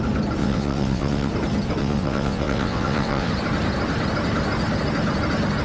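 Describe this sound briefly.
Huge nine-cylinder diesel engine running, loud and steady.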